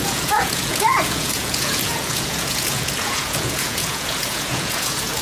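Steady rain falling on wet paving and gravel, with many fine drop ticks and water splashing from a downspout. About half a second in, two short high-pitched cries, the loudest sounds, like a small child's voice.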